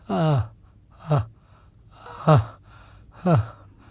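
A man sobbing hard: five short, choked cries, each falling in pitch, coming about once a second with breathy gasps between.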